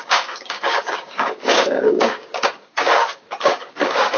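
Clear plastic packaging crinkling and crackling in irregular bursts as hands pull it open.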